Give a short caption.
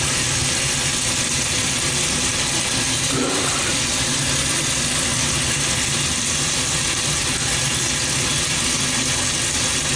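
Steady hiss of water running from a bathroom sink tap.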